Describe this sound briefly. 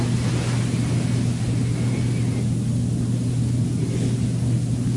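Steady low electrical hum under a hiss of room noise on the microphone.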